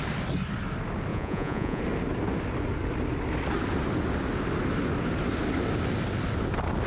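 Loud, steady rush of wind on the on-board camera's microphone, mixed with the rolling rumble of a street luge's wheels on asphalt at speed downhill.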